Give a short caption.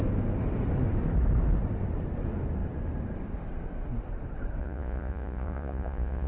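Zero SR electric motorcycle under way: a thin drive-motor whine that rises a little as it accelerates, holds steady.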